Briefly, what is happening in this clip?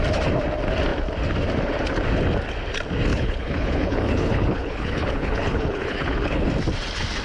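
Wind buffeting the microphone during a mountain bike ride on a wet, puddled trail, over the steady rolling noise of the tyres, with frequent knocks and rattles from the bike.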